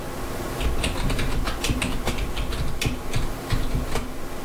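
Typing on a computer keyboard: a quick, irregular run of separate key clicks, over a steady low hum.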